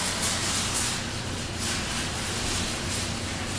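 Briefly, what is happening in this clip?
Rustling and rubbing noise, as of paper money and the recording device being handled while a dollar bill is fed into a claw machine's bill slot.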